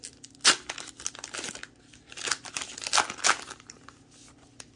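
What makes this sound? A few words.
card pack wrapper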